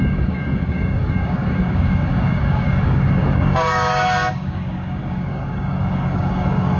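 Tasrail TR-class diesel locomotives hauling a container freight train, engines running with a steady drone as they draw closer. A little past the middle comes one short blast of the multi-tone train horn, under a second long.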